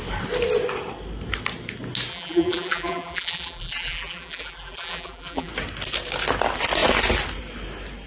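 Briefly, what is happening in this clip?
Plastic drinking straws and paper being handled, as hands move a straw pan flute taped to cardboard: scattered crinkling, rustling and light taps.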